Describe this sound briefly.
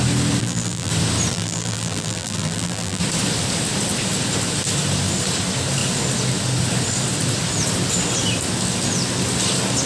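Steady rain falling, with small birds giving short, high, falling chirps over and over.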